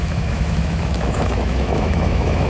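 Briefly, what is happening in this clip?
Land Rover Discovery 5 engine running low and steady as the SUV creeps down a steep dirt hill in first gear (D1), at about 8 to 9 km/h.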